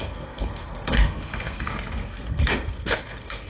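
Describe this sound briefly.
Footsteps, rustling and irregular clicks and knocks from a phone being carried through a house.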